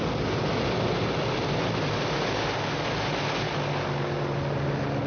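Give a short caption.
A Douglas DC-6 landing, its four radial piston engines and propellers running loud.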